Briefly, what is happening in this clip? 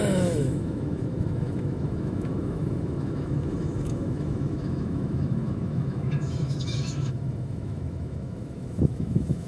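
Steady engine and road rumble inside a moving car's cabin, easing as the car slows to a stop in traffic.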